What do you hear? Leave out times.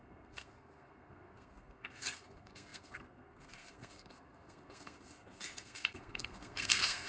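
Paper being handled: pages of a large book of photographs turned and rustled, with scattered light clicks and taps.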